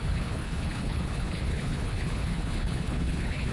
Taipei Botanical Garden, Taiwan - In the Park
in the park, Sony PCM D50 + Soundman OKM II
4 June 2012, ~18:00